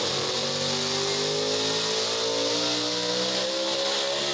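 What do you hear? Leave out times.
Supercharged engine of a four-wheel-drive pulling truck at full throttle through a pull.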